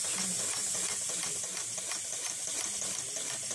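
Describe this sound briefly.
Small brass twin-cylinder model vacuum engine, driven by a vacuum cleaner's suction through a hose, running fast and steadily: a rapid, even mechanical clatter over a constant hiss.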